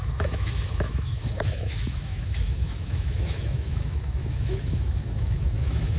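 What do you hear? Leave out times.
Insects chirring steadily, a continuous high-pitched drone, over a low steady rumble. Scattered light clicks and rustles.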